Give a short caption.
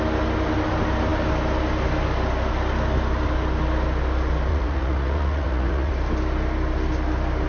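Diesel railcar engine running steadily with a deep, even hum that does not rise or fall.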